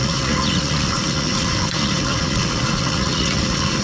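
Steady low hum of a bass boat's electric trolling motor, with a thin constant whine over it. Two short sharp clicks come about two and three and a half seconds in.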